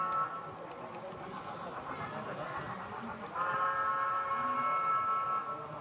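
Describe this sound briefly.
Steam locomotive chime whistle from an HO-scale model train's sound unit, sounding three long blasts of several notes at once.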